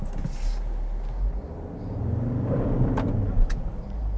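Ford Endeavour's 3.2-litre five-cylinder diesel engine running, heard from inside the cabin, revving up and settling back down about halfway through as the SUV, stuck in soft sand, is driven to get free. A couple of sharp clicks near the end.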